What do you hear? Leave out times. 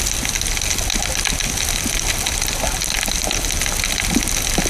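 Steady underwater crackle of countless tiny, irregular clicks: the background snapping of shrimp on a shallow reef, recorded underwater.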